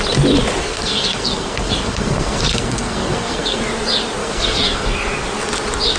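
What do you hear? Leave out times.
Honey bees buzzing around an open hive, a steady faint hum as frames are being lifted out and put back during an inspection.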